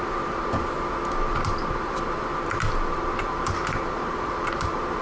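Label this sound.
keyboard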